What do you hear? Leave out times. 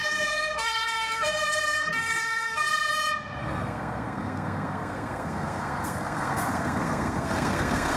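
A German fire truck's two-tone siren (Martinshorn) alternates steadily between two pitches.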